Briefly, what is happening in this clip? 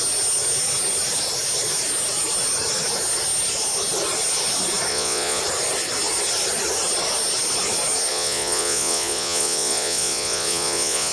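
Model-jet turbine engine running in flight with a steady high-pitched whine, heard from a camera on the airframe under heavy wind rush.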